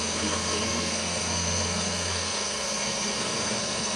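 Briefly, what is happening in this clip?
Milling machine motor running steadily with a constant whine and hiss.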